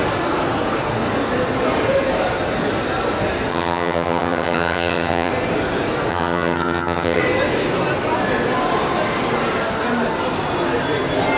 Le Passage, Tunis, Tunesien - tunis, central parc, shopping mall
Inside a newly build shopping mall, western style. A walk thru the ground and first floor with taking the moving staircases. The sound of Shopping Muzak, upstairs people eating fast food, and the steps and conversation of several people inside the building.
international city scapes - social ambiences and topographic field recordings
Tunis, Tunisia, 2 May 2012, 18:00